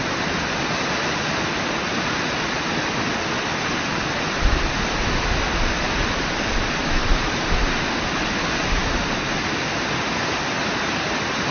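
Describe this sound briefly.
Steady rushing of the Brooks River flowing fast over its shallows, an even hiss of moving water.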